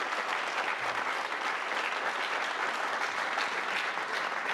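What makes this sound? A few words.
applause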